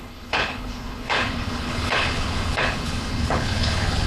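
A cat licking its lips: five short, sharp mouth clicks, about one every three-quarters of a second.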